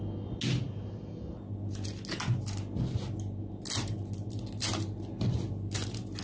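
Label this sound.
plastic wrapper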